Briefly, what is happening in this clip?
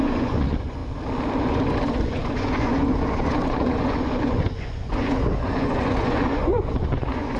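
Mountain bike riding fast down a dirt trail: a steady buzz over tyre and wind noise, which drops out for a moment a few times.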